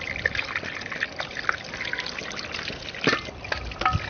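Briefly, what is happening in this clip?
Water trickling and splashing over raw quail being washed by hand in a perforated aluminium colander, with scattered clicks and knocks of handling against the metal.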